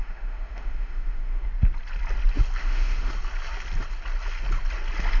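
River water sloshing and splashing against a camera held at the surface, with a constant low rumble and scattered knocks of water on the housing. The rushing splash grows louder about one and a half seconds in.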